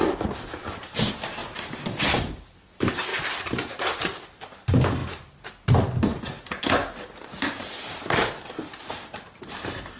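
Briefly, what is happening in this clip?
Cardboard packaging being handled and opened: an inner box slid out of a shipping carton, paper lining pulled back and a foam insert lifted out. Irregular scrapes, rustles and thunks.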